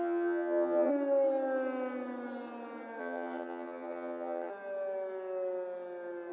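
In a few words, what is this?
air raid siren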